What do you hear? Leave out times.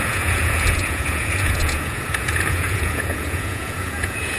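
Skateboard wheels rolling over city asphalt: a steady low rumble with wind buffeting the microphone.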